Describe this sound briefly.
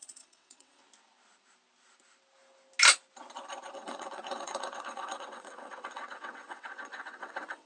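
Threaded steel screw being slid and turned into a cast-iron vise body. There are three stretches of fast metallic rattling and scraping as the threads ride against the casting, with a few sharp clinks between them.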